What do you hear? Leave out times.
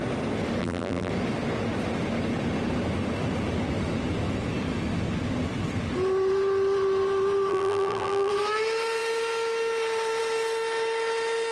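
A steam-hauled train's coaches rolling past with a steady rail noise.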